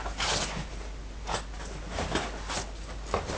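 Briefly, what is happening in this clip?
A dog playing with a bone on a settee: irregular scuffling and rustling.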